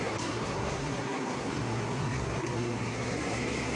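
Steady roadside background noise: traffic rumble with a low hum, and two light ticks, the first near the start and the second about two and a half seconds in.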